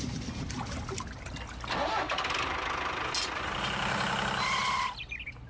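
A small engine running with a fast, even chug. It grows louder and noisier about one and a half seconds in, then cuts off suddenly after a short steady high tone near the end.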